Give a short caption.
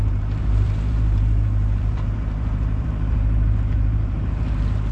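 A sailboat's auxiliary engine running steadily under way, a constant low drone with an even rush of noise over it.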